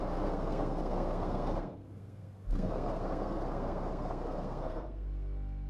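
Dubstep bass played very loud through a truck's large subwoofer system, heard from outside the truck: a heavy, distorted low throb. It drops away for under a second about one and a half seconds in, then comes back with a sudden hit.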